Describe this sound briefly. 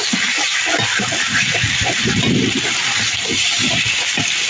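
Pieces of fish frying in hot oil in a metal kadai, sizzling steadily, with a metal ladle scraping and clinking against the pan as they are turned.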